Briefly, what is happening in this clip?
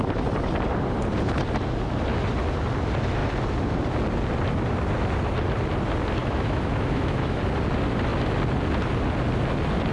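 Heavy wind buffeting the microphone over the steady running of a Mercury 60R outboard at speed, with water rushing past the small tunnel-hull boat.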